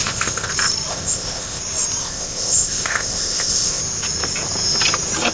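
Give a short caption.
Steady, high-pitched chirring of insects, with a few faint knocks scattered through.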